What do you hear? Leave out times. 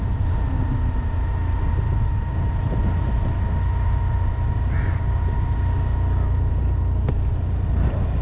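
Motorcycle cruising at a steady speed: a constant low rumble of engine and wind on the microphone, with a thin steady whine above it.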